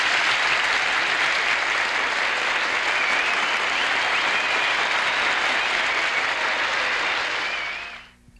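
Studio audience applauding, dying away about seven and a half seconds in to a faint low hum.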